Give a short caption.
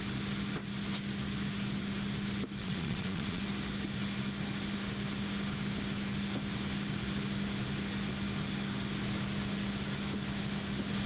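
Steady cabin noise aboard an Embraer E170 standing at the gate before pushback: an unchanging drone with a strong low hum running throughout.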